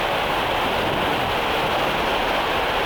Jūrmala, Latvia, on the shore
hydrophones buried in the sand on the seachore, near the water